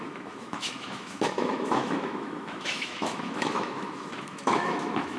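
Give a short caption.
Tennis balls being struck with rackets in a rally.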